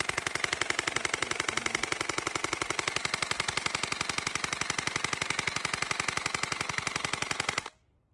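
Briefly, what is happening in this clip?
Electric gel blaster firing on full auto.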